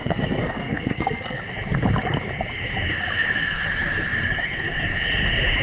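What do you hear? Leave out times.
Underwater sound on a scuba dive: low rumbling water noise under a high whine that wavers up and down.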